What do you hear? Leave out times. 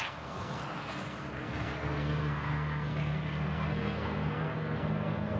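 Cars driving past at speed on a race track one after another, their engines at high revs, with engine notes falling in pitch as they go by and rising again as they accelerate, often overlapping.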